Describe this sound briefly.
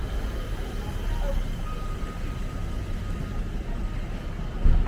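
Street traffic: a low rumble of motor vehicles.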